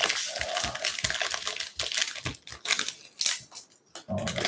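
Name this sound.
card pack wrapper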